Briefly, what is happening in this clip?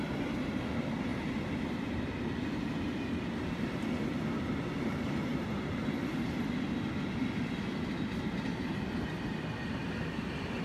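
Freight train of covered sliding-wall box wagons rolling past close by: a steady rumble of wheels on the rails, with a faint high whine held over it.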